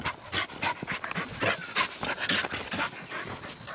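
A Brittany panting close by, in quick breaths at about three a second.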